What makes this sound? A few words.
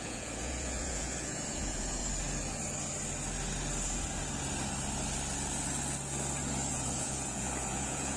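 tractor engine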